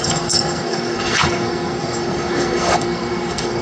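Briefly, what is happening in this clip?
Two dogs, a big shaggy black dog and a small black dog, playing together: scattered scuffling and short dog noises.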